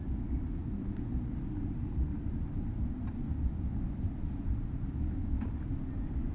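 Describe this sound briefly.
Steady high-pitched insect drone from the trees over a constant low, uneven rumble.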